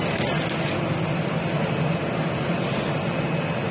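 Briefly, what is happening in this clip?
CNC flatbed knife cutting machine cutting corrugated cardboard.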